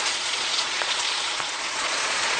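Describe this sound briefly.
Kimchi sizzling in hot oil in a frying pan as it is stirred with a wooden spatula.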